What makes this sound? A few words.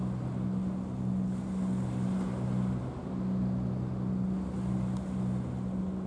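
ship engine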